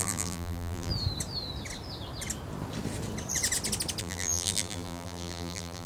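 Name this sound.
hummingbird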